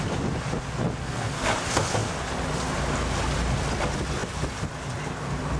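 Game-fishing boat's engine running steadily, under wind buffeting the microphone and the rush of sea water alongside the hull.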